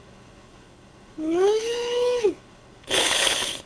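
A young girl imitating a horse with one long call of about a second that rises, holds and falls, sounding more like a cow's moo. A short breathy laugh follows near the end.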